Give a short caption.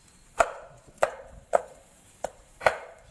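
A large kitchen knife chopping fresh turmeric root on a thick wooden chopping board.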